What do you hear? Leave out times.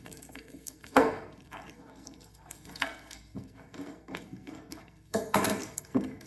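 Small metal clicks, scrapes and rattles from taking apart a 1982 Poulan 1800 chainsaw's chain side cover, bar and saw chain.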